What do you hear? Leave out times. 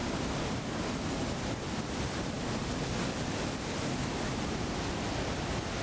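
Loud, steady rush of the Upper Düden Waterfall and its churning white water.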